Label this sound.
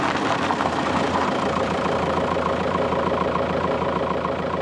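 car engine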